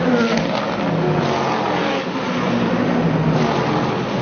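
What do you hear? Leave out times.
A stream of endurance race cars going past one after another at speed, their engine notes overlapping. Each note falls in pitch as that car goes by.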